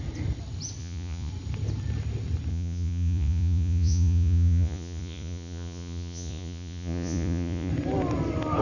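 Rural outdoor ambience: short high bird chirps every second or two over a low steady hum that cuts off about four and a half seconds in. Near the end comes a drawn-out animal call with a wavering pitch.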